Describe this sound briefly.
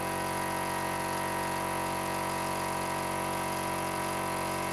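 Small direct-drive air compressor running steadily and noisily, its motor and pump charging the tank.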